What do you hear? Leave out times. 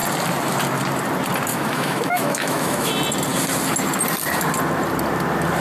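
A Vizsla puppy pushing and rolling through dense low shrubs: soft rustling of the branches with scattered light crackles.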